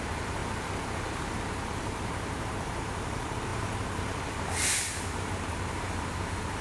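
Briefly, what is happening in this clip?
Heavy diesel truck engines idling steadily.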